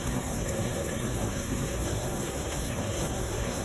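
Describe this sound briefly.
Sliced onions and green bell peppers sizzling steadily in oil in a hot pan as they sauté.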